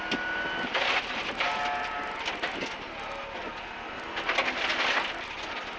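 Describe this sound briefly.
A rally car's engine heard from inside the cabin as it races up a hillclimb course. Its pitch climbs again and again through the gears and drops back at each change, with several short loud bursts along the way.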